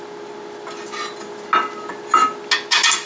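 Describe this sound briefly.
Irregular metal clinks, knocks and scrapes as a steel brake caliper mounting bracket and its bolts are handled and fitted against the brake rotor and steering knuckle.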